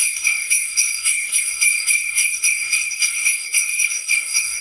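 Sleigh bells jingling, shaken in a steady rhythm of about three shakes a second.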